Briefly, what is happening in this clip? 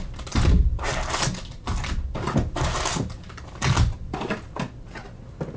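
Foil trading-card packs from a Panini Prizm hobby box crinkling as they are handled and set down on a table, with scattered clicks and a few louder knocks.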